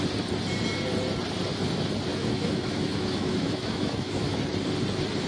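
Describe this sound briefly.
A boat under way: a steady engine hum with the rush of churning water from the wake, and wind buffeting the microphone.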